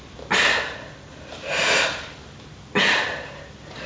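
A woman breathing hard in time with side crunches: two sharp blown-out exhalations about two and a half seconds apart, each followed by a softer, slower in-breath. She breathes out on each lift and in on the way down.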